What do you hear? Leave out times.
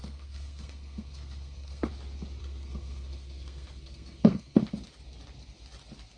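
Hands pressing dough into a metal baking tray on a wooden board.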